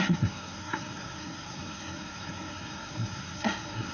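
Computer mouse clicks against low room hiss: a quick cluster of sharp clicks right at the start, a faint one about half a second in, and a single distinct click near the end.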